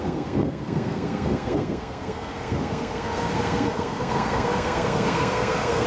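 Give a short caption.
Diesel engine of a Spartan ERV MetroStar fire pumper running steadily as the truck rolls slowly by.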